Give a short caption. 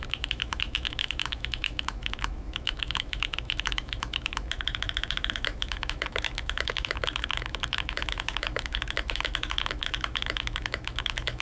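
Fast, steady typing on lubed custom mechanical keyboards, in three takes. First a Fuji75 with a polycarbonate top and plate and EQUALZ Banana Split switches.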